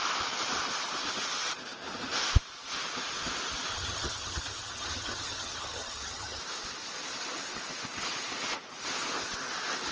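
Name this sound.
impact wrench, cutting torch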